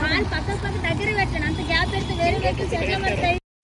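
People's voices talking in the background over a steady low rumble, cutting off suddenly to silence near the end.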